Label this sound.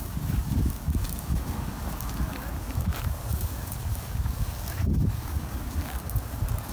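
wind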